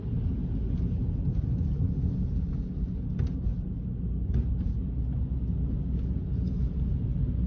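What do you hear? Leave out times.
Steady low road and engine noise inside a moving car's cabin.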